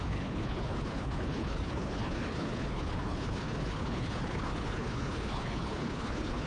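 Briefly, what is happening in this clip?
Whitewater cascade rushing through a narrow granite gorge into a pool: a steady roar of falling water.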